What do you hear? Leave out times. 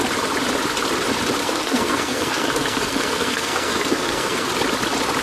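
Rushing, splashing water, steady and close.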